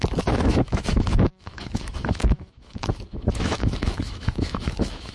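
A dog licking a small camera smeared with treats, its tongue and muzzle scraping right on the microphone in quick, close, wet strokes, broken by a few brief pauses.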